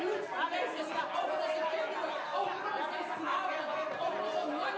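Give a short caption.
Many voices praying aloud at once, overlapping with one another, with a woman's voice leading over a microphone and loudspeaker in the hall.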